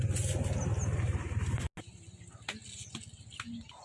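Loud, rumbling noise on a phone's microphone that cuts off abruptly about one and a half seconds in. After it comes quiet outdoor ambience with a few sharp clicks and faint bird chirps.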